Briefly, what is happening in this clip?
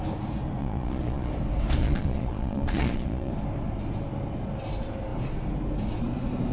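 Inside a Mercedes-Benz Capacity O530GL articulated city bus on the move.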